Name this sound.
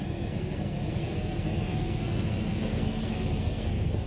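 SUV engine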